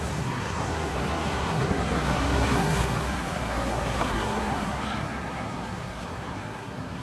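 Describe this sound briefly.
Roadside traffic noise.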